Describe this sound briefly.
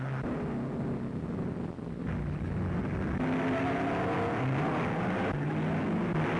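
1930s Grand Prix racing car engines running at high revs, their pitch rising and falling as the cars come past, with a few short dips in loudness between passes.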